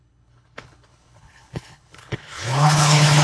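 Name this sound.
power sander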